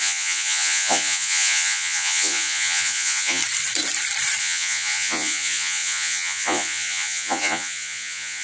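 Chopped onion and garlic sizzling in hot groundnut oil in a steel pan, frying in the first stage of sautéing. A slotted spatula stirs them, scraping and knocking against the pan several times.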